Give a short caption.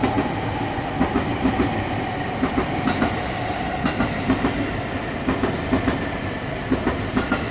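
Japanese Railroad (JR) commuter train passing by. Its wheels click over the rail joints in quick pairs, truck after truck, over a steady rumble and hum.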